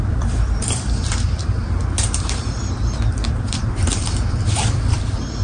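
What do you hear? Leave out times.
Small metal costume jewelry being handled: scattered light clicks, clinks and rustles as earrings are picked up and set down on cloth.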